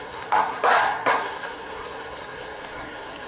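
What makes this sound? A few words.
stirring spoon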